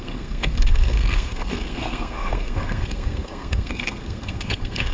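Water splashing and sloshing beside a boat as a hooked blue catfish tugs a floating plastic jug on a jug line, with a few short knocks as the line and jug are handled.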